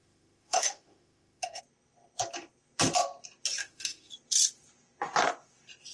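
Irregular metallic clicks and clinks of a hex wrench and socket working loose the nut on a vacuum motor's rotating fan, with the motor switched off. The loudest knocks come about two and a half and five seconds in.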